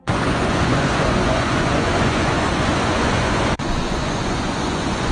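Loud, steady rush of a waterfall, starting suddenly just after the start and broken once by a momentary dropout near the middle.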